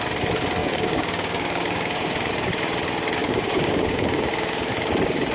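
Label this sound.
garden tractor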